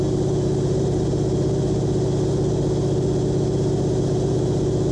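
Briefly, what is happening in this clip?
Harvard trainer's radial engine droning steadily, heard from inside the cockpit.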